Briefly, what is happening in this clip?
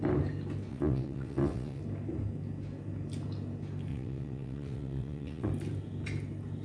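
Eating by hand: fingers mixing and gathering rice on a ceramic plate.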